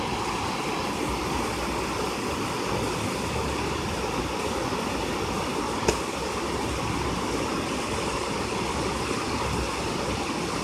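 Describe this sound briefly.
Steady rush of river water pouring over a low-water bridge crossing.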